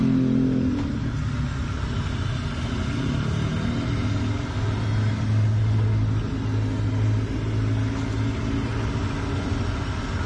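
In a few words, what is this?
street traffic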